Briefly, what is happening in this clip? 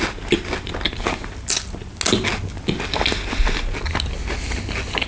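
Close-miked chewing of a crunchy mouthful coated in Nutella and vanilla mousse, with many sharp crunches throughout.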